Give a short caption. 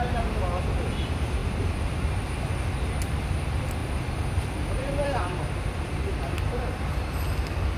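Outdoor ambience.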